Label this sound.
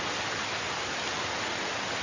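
rain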